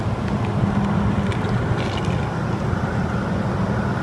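Steady low outdoor background rumble with a hum, and a few faint, short high ticks.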